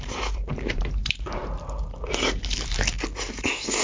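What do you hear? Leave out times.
Close-miked eating sounds: bites and chewing of a cheeseburger and glazed grilled chicken, with irregular crunchy, crackling bites.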